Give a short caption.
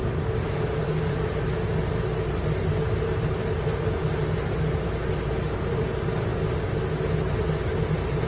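Steady background hum with a faint constant tone and low rumble, with no distinct events: room tone.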